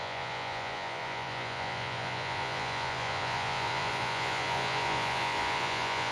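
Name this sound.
diesel railcar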